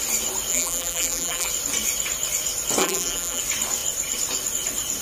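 Jalebi batter spirals frying in hot oil in a frying pan, over a steady high chirping of crickets; a single light knock about three seconds in.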